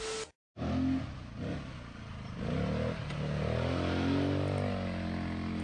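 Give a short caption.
A vehicle engine running.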